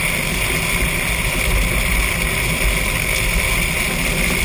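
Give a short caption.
Wind rushing over the camera microphone and wheels rolling on asphalt as drift trikes coast downhill at speed: a steady, rumbling rush with no engine.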